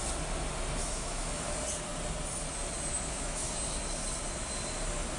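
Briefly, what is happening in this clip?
CNC router milling foam: a steady mechanical running noise with a constant-pitched whine and faint irregular ticks from the cutter.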